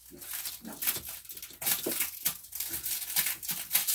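Plastic stretch wrap crinkling and tearing in irregular crackles as it is cut and pulled off a cardboard box.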